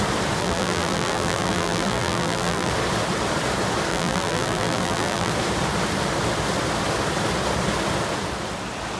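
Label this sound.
creek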